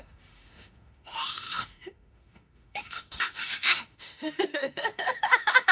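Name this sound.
laughter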